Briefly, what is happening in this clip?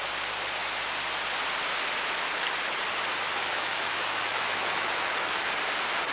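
Fast river water rushing over rocks, a steady rush of white water with a faint low hum underneath.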